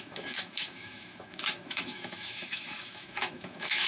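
Sharp, irregular clicks and knocks of hand-handled parts as a wired part is worked off a TV set, about eight in all, with the loudest knock near the end.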